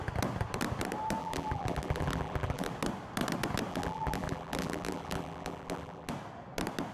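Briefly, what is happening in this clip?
Audience applauding with scattered whoops and cheers.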